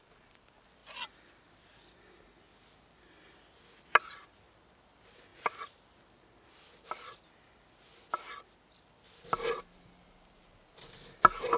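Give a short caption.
Chef's knife slicing through a ripe tomato on a wooden cutting board, each slice ending in a sharp tap of the blade on the wood.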